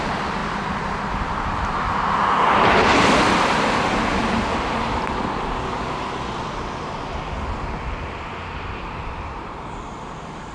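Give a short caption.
Road traffic: several cars pass one after another, each swelling and fading.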